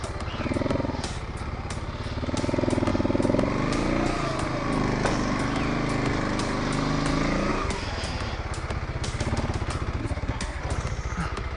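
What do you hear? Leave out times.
Motorcycle engine running steadily while riding.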